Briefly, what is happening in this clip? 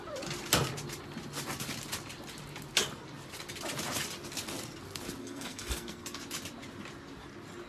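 Plastic water bottle being hooked onto a wire dog crate.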